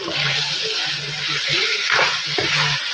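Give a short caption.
Raw chicken pieces and diced onion sizzling in a nonstick frying pan while a spatula stirs and turns them.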